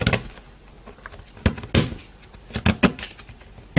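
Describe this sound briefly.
A craft knife blade cutting and crumbling dry, brittle soap.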